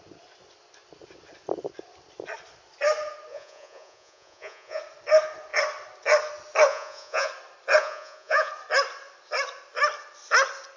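A dog barking over and over: a few scattered barks at first, then a steady run of about two barks a second from about four and a half seconds in.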